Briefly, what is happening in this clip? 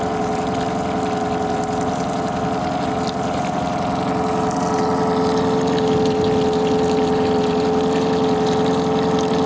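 Honda 8 hp four-stroke outboard motor ticking over at a steady idle.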